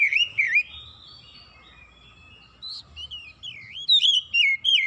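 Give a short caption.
Oriental magpie-robin (kacer) singing.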